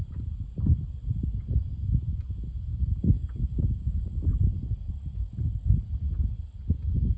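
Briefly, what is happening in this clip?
Wind buffeting the microphone on an open fishing boat, a low uneven rumble, with small knocks of water against the hull.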